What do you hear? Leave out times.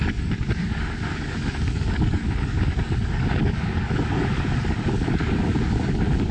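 Motorboat running at speed across open water: a loud, steady drone of the engine mixed with wind noise on the microphone.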